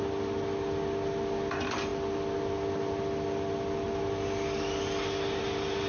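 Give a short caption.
Workshop machinery running with a steady, loud hum of several fixed pitches.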